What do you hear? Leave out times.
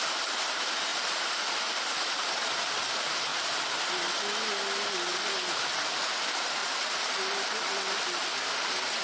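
Rain falling steadily onto paving and a road, a dense unbroken hiss.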